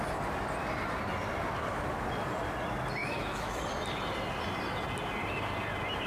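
Steady outdoor city background noise with a low rumble, and a few faint short chirps about halfway through and again near the end.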